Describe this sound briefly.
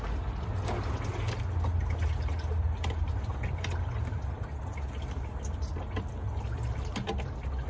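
Low steady rumble in the background, with a few faint, irregular clicks and taps of a hand tool on a metal coolant pipe fitting as it is worked loose in the engine bay.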